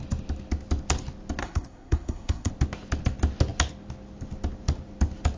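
Typing on a computer keyboard: a quick, uneven run of keystrokes, several a second, that stops shortly before the end.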